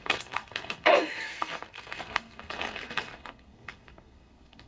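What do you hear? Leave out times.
Plastic snack-chip bag crinkling and crackling as it is handled and held open.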